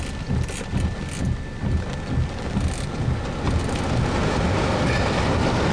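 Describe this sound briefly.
Heavy rain and gusting wind battering a moving vehicle, with uneven low buffeting throughout.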